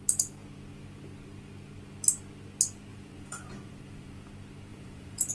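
A handful of faint, sharp clicks from a computer mouse, spread unevenly over several seconds, as slide text is selected and deselected in PowerPoint.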